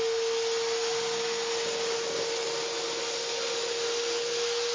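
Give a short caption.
Harbor Freight 1/2-inch bandfile belt sander running steadily with a steady motor whine, sanding the cut edge of a plexiglass aircraft canopy to take out high spots and stress risers.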